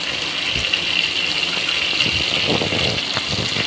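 Melted butter and oil sizzling steadily in a pan, with whole spices such as a bay leaf and dried red chilli frying in it.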